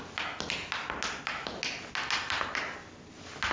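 Hard-soled shoes clicking on a tiled floor in quick, irregular steps: a rapid run of sharp taps for about three seconds, then a few fainter ones.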